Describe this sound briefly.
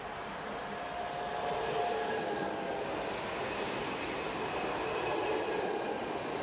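Airport Express Class 71 electric train passing through the station at speed.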